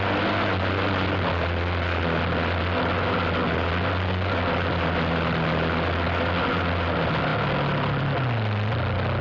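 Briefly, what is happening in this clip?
A vehicle's engine running loud and steady while driving, with heavy rumbling noise on top.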